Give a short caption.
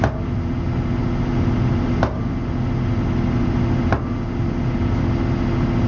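ASV RT-40 skid steer's engine running steadily close by.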